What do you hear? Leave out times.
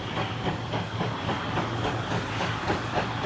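Steam locomotive working.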